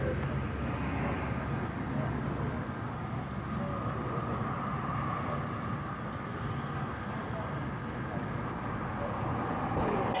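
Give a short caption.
Steady road traffic noise.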